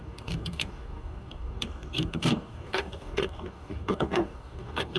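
Scattered small clicks and knocks from a 2012 Toyota Camry's door lock being worked with a freshly cut key, the new key being tried for the first time.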